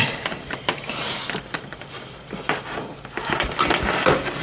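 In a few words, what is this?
handling noise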